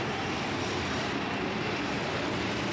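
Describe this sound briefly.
Monster truck's supercharged V8 engine running loudly and steadily.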